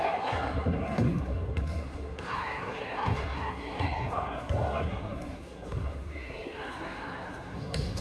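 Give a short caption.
Basketball bounced several times on a hardwood gym floor, the free-throw shooter's dribbles before the shot, each bounce a dull thud carrying the echo of a large gym.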